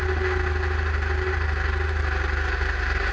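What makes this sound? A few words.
tractor engine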